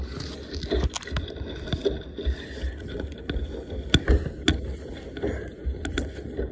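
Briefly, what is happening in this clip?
Handling noise from a phone's microphone held against a tracksuit sleeve: fabric rubbing and scraping with a constant low rumble, and scattered knocks.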